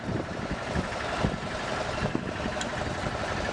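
Fishing boat's engine running steadily with an even, fast pulse, with scattered knocks and thumps over it.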